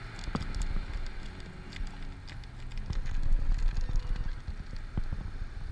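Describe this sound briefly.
Wind buffeting the camera's microphone in a steady low rumble, with scattered small clicks and knocks from handling the gear.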